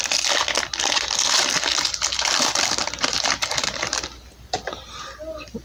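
Plastic foil wrapper of a trading-card pack crinkling as it is opened by hand, for about four seconds. Then only faint handling of the cards.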